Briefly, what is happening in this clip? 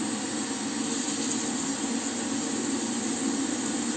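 Tap water running steadily into a bathroom washbasin while hands wash in it and scoop water up to the face.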